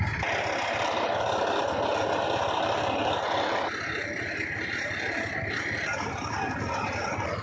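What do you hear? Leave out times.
Tractor engine running steadily, powering a hydraulic borewell pipe-lifting rig.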